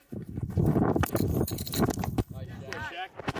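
Rustling and scuffing on a body-worn microphone as the wearer moves, with a run of sharp clicks, lasting about two seconds, followed by a brief voice.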